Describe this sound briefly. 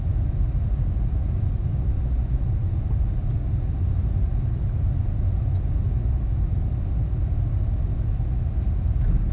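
Steady low rumble inside an Airbus A380 cockpit as the airliner rolls along the runway after landing, with a few faint clicks.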